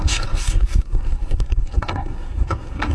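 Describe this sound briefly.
Eurasian siskins and a greenfinch feeding on a wooden bird table.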